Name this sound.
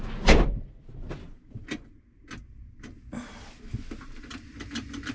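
tractor door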